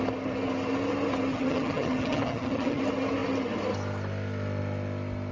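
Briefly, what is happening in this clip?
Espresso machine's pump buzzing steadily while brewing into a cup.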